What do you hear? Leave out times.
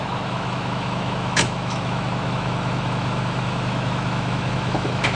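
Heavy truck's diesel engine idling steadily.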